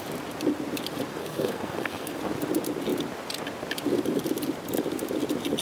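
Steady rubbing and wiping of a cleaning cloth against a sewing machine's plastic case, with scattered light clicks and knocks as parts are handled.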